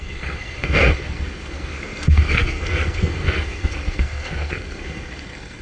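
An off-road 4x4's engine rumbling low as it climbs a steep dirt slope, with wind noise on the microphone. There is one sharp, loud thump about two seconds in.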